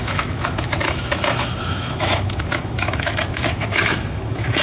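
Scissors cutting through a sheet of grip tape: a run of small, irregular snips and crackles, a few louder near the end.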